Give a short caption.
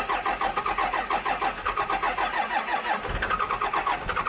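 Starter cranking the long-parked pickup's diesel engine in a steady pulsing rhythm, with fuel freshly primed to the injection pump.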